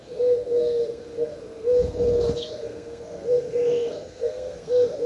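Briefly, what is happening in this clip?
Eurasian collared dove cooing in a long run of short, low repeated notes.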